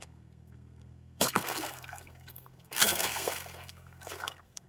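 A big arapaima thrashing at the surface of shallow water: two loud splashes about a second and a half apart, then a smaller one near the end.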